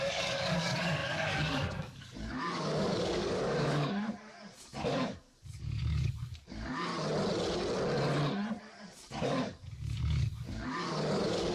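Male lion roaring repeatedly: a string of loud roars, each lasting a second or two, with a few shorter, deeper grunting calls between them.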